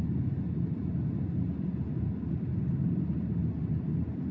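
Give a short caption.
Steady low rumble of cabin noise inside a Boeing 737-800 airliner, the drone of its engines and airflow.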